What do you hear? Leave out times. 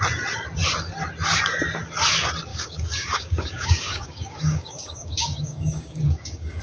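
Birds calling: repeated short chirps.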